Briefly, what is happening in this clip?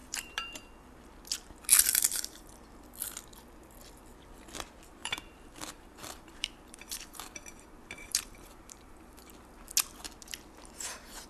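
Close-up eating sounds: a person chewing and biting fried beef tapa and crisp dried fish.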